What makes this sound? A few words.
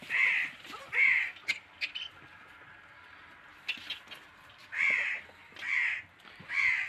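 crow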